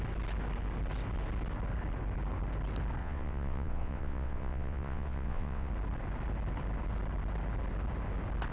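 Loud, unbroken distorted noise, heaviest in a deep low rumble, with a few sharp clicks scattered through it.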